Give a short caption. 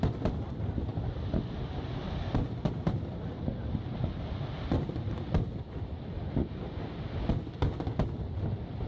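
Aerial fireworks shells bursting in quick, irregular succession, sharp bangs one after another over a continuous low rumble and crackle from the display.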